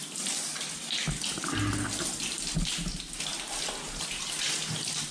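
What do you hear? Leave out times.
Shower water spraying onto a wet puppy's fur and a tiled floor: a steady splashing hiss with scattered sharp taps.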